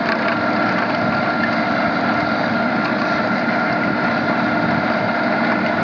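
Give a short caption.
Tractor-driven Ditch Angel rotary ditcher at work: the spinning cutting wheel chews through soil and throws it out in a continuous rushing, crunching noise over the steady hum of the tractor engine.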